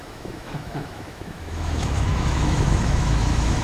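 Motorbike riding along a road, heard from on the bike: the engine's low rumble and wind noise come in about one and a half seconds in and hold steady.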